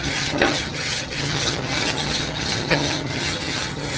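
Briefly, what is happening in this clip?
Rapid, evenly repeated rasping strokes of a hand tool working metal.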